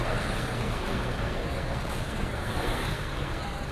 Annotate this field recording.
Walking in the Fruit wholesale market, Traffic sound